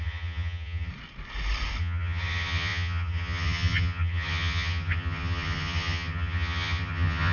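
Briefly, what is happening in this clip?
Skis hissing and scraping over groomed snow in a fast descent, the hiss swelling and dipping with each turn, while wind rumbles on the microphone.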